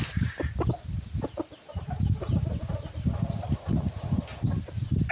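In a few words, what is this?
rooster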